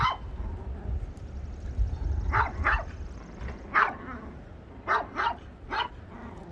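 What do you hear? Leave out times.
Small dogs barking in short, high yaps during play-chasing, about a dozen in loose clusters.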